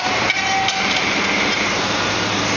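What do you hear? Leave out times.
Handheld power router trimming the rough edge of a rotomolded HDPE boat hull: its motor whine dips in pitch each time the bit bites into the plastic, recurring several times, over a steady low factory hum.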